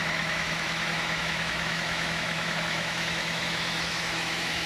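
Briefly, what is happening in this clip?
Band sawmill's drive engine running steadily, turning the multi-V-belt drive to the saw. The tone shifts abruptly a few times.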